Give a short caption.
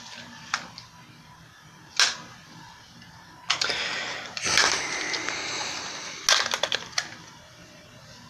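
Handling noises from a paper case being worked on: a few sharp clicks and knocks at irregular intervals.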